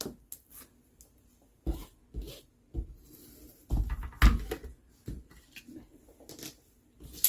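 Hands handling a plastic stamping platform and small card pieces on a craft mat: scattered taps, knocks and paper rustles, with a few sharper knocks late on as the platform is set down.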